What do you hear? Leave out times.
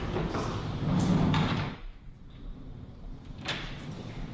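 Lift's sliding steel doors.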